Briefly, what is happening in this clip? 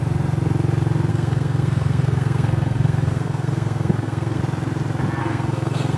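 A small motorcycle engine running steadily on the move.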